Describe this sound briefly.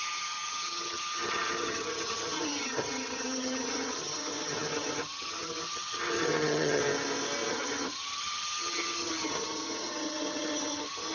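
Handheld electric power tool working on car-body sheet metal, its motor whine sagging in pitch each time it is pressed into the work and climbing back as it is eased off, several times over, with a hiss of cutting or grinding throughout.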